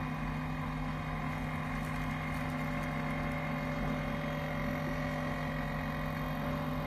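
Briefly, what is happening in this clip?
Prima IPS-C500 continuous inkjet printer humming steadily as it works through its shutdown sequence, several constant tones layered over a low drone.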